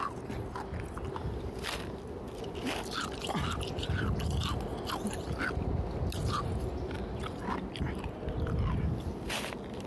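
A person chewing crunchy hospital ice with the mouth right at the microphone: a run of irregular sharp crunches, loudest in a cluster around the middle.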